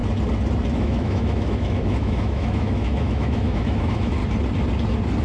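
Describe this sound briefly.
Race car engine idling steadily.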